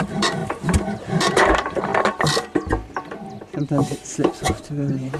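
Hand-cranking a 6 HP single-cylinder Bamford diesel stationary engine: a series of mechanical clicks and knocks from the starting handle and flywheel. The engine does not fire.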